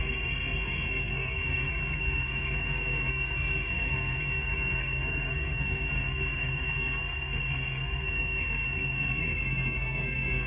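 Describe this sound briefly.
Cabin sound of a McDonnell Douglas MD-88 taxiing, its rear-mounted Pratt & Whitney JT8D turbofans running at low taxi power. A steady rumble.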